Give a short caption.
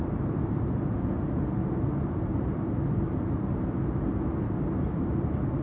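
Steady, low rushing noise inside the cabin of a Boeing 787-9 in flight: jet engines and airflow.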